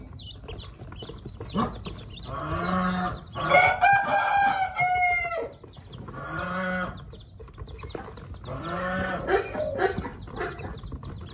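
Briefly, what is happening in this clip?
Newly hatched Pekin ducklings peeping constantly in quick, high, falling chirps.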